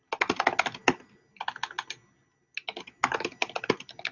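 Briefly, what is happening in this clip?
Fast typing on a computer keyboard.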